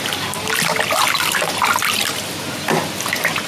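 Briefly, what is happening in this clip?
Water splashing and sloshing in a stainless steel bowl as hands rinse bell pepper pieces and lettuce leaves, with water dripping off the leaves as they are lifted out.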